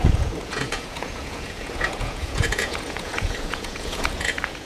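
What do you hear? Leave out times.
Bike riding over a rough track: an irregular rattle of clicks and knocks from the bike, with low thumps of wind buffeting the camera microphone.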